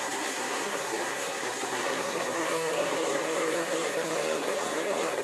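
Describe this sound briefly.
Homemade bandsaw running steadily, its blade cutting into a plywood blank to round off a corner.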